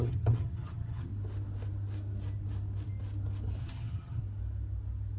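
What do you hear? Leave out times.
Boar-bristle shaving brush painting lather onto a face.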